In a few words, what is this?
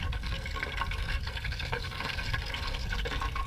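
frying oil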